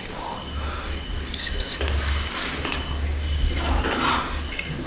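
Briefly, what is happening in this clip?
A cricket's continuous high-pitched trill, with a low rumble that comes and goes underneath and faint murmured voices now and then.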